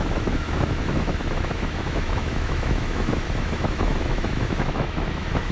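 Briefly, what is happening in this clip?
Honda CD125T parallel-twin motorcycle running on the road, with wind buffeting the microphone; the sound is loud and steady.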